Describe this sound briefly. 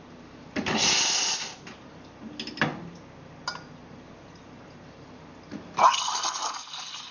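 La Marzocco Linea Mini steam wand: a short blast of steam as the wand is purged, a few light clicks.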